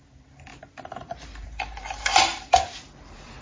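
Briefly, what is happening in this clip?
Sharp clicks and knocks from working a pen press and fitting a cigar pen's brass and wood parts together by hand.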